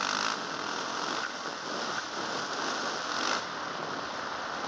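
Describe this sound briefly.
Yamaha motocross bike's engine revving and pulling through the gears under hard riding, its pitch rising and falling with the throttle.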